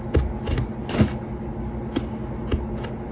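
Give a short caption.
A pointed metal hand tool scratching and clicking against the wooden edge of a fiddle plate as it is worked along the outline, in short strokes at uneven intervals. A steady low hum continues underneath.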